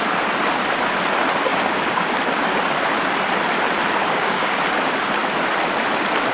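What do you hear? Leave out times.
Flowing river water: a steady, even rush of running water that holds without breaks or changes.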